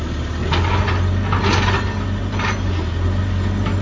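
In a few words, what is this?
excavator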